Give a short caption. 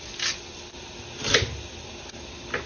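Kitchen knife cutting an onion on a wooden cutting board.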